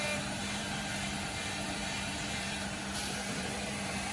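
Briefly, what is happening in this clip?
Holztek single-head CNC horizontal boring machine for wood running with a steady mechanical hum, with a few light clicks along the way.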